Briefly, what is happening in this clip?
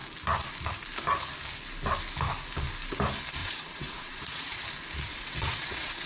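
Chopped onion, and later onion with ground beef, sizzling in oil in a nonstick frying pan, with a spatula clicking and scraping against the pan as it is stirred.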